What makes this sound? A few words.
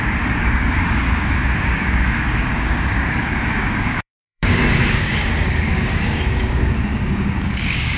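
road traffic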